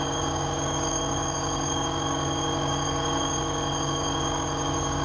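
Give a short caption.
Helical side-milling cutter with indexable inserts cutting tool steel dry: a steady, loud machining whine made of several held ringing tones.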